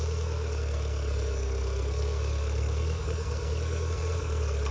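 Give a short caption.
Orchard forklift's engine running steadily with a low drone while it lifts bins.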